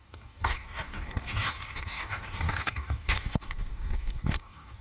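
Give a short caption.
Enduro motorcycle going down a rocky trail: sharp, irregular knocks and rattles as it jolts over stones, over a low rumble.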